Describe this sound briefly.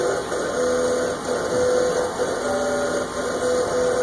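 Old computer hard drive spinning and seeking while a game loads: a steady hum and whine with a fast, irregular clicking chatter of the drive heads.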